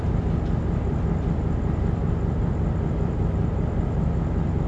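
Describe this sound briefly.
Diesel locomotive engine running with a steady low hum as the locomotive approaches slowly along the platform track.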